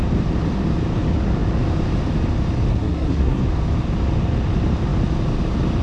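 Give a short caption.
Honda Rebel 1100 DCT's 1084 cc parallel-twin engine running steadily at highway cruise, about 110 km/h, under a heavy low rush of wind and road noise.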